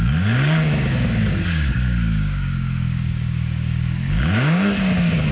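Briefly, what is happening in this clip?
Porsche 911 Turbo (991.1) twin-turbo flat-six free-revving at standstill through an aftermarket Soul Performance exhaust: a series of short throttle blips, the engine note rising and dropping back each time.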